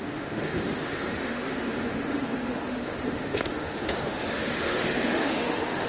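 Outdoor street ambience recorded from a moving bicycle: a steady rush of traffic and wind on the microphone, with a few sharp clicks about three and a half seconds in and the rushing noise swelling louder for a couple of seconds after that.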